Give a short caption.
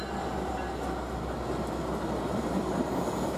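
A consist of Norfolk Southern diesel locomotives running light, led by an SD70ACe, passes close by on curved track. The engines drone and the wheels rumble on the rail.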